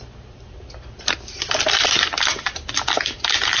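Soft plastic pouch of disinfecting wipes crinkling as it is handled, starting about a second in as a quick run of crackles.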